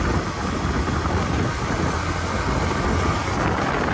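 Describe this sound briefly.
Yamaha sport motorcycle riding at speed.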